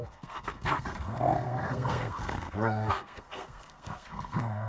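Dogs growling and whining: several low growls, each lasting under a second, with wavering whines that rise and fall between them.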